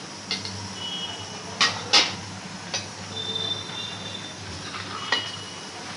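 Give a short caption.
A spoon stirring chopped raw onions and chicken pieces in a metal kadai, scraping and knocking irregularly against the pan with a few short ringing clinks.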